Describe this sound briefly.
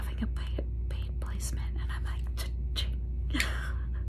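A woman whispering, talking on in a breathy, unvoiced hush, over a steady low hum.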